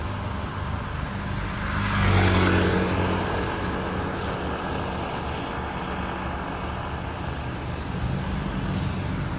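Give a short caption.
Road traffic: cars and motorcycles driving past one after another.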